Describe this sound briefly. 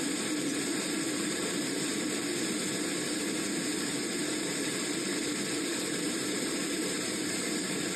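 Garden hose spray nozzle spraying water into a toilet tank to fill it: a steady hiss of spray.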